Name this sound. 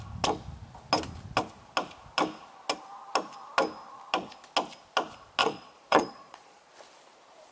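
hatchet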